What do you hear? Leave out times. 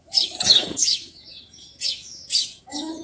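House sparrows chirping, a steady stream of short, sharp chirps repeated over and over.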